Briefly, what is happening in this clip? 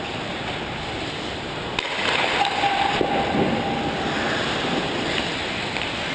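Ice hockey play on an indoor rink.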